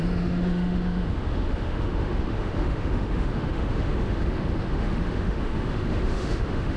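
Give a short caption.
Wind rushing over a helmet-mounted microphone while riding a motor scooter at steady cruising speed.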